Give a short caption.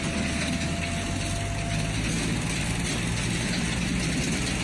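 New Holland diesel tractor engine running steadily as it hauls two trailers heavily loaded with sugarcane, with scattered clicks and knocks.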